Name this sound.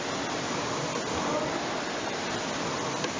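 rowing machine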